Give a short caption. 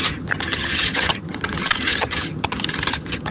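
Snap-off utility knife blade slicing through balsa sheeting: an uneven scratchy scraping with sharp little clicks and crackles as the blade cuts along the marked line to free a battery hatch.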